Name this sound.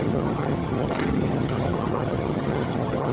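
breakfall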